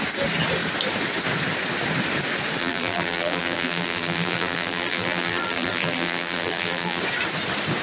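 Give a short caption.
Hailstorm with rain: a steady dense hiss of falling hail and rain, dotted with many small ticks of hailstones striking the ground and nearby surfaces.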